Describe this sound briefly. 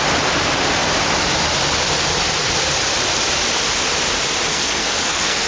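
Small waterfall pouring over rocks into a pool: a steady, unbroken rush of water.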